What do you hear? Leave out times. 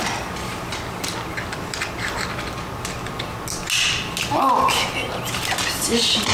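Scattered light clicks and taps as two husky-type dogs move about on a hardwood floor and jump up on a crouching person, with a few short bursts of a voice in between.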